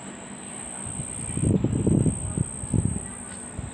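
Crickets chirping in a steady high-pitched drone. About one and a half seconds in, a louder irregular low rumbling with a few knocks lasts for roughly a second and a half.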